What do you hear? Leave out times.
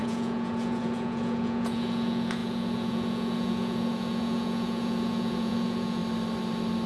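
Steady electrical hum of a TIG welding setup on a steel axle tube.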